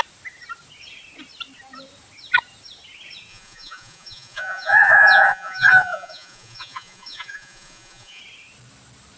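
Domestic fowl calling: one louder call about five seconds in, lasting about a second, with a short call right after it. Faint short chirps and a few clicks are scattered through the rest.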